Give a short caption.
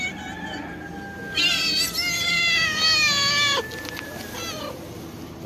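Calico cat meowing: a few short meows.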